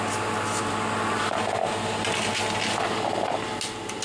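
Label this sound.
food preparation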